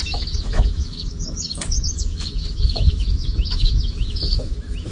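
Small birds chirping, many short overlapping calls, over a low steady rumble, with a sharp click near the end.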